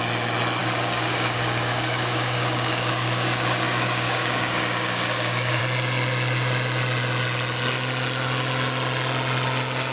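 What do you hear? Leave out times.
John Deere 4455 tractor's six-cylinder turbo diesel running hard under load, pulling a weight-transfer sled.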